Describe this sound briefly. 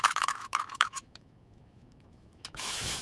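Scraping of a metal spoon against a metal cup as grated garlic paste is scraped out.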